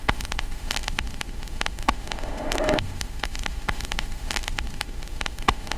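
Looping soundtrack of crackling static, with a louder sharp click about every two seconds and a short pitched chord around the middle.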